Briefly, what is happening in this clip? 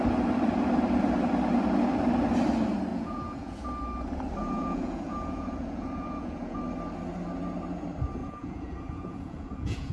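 Autocar WXLL Labrie MSL garbage truck: the engine runs loud and steady.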